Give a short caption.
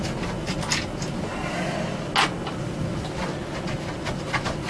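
Small scattered clicks and ticks of screws being worked out of a computer's metal power-supply bracket.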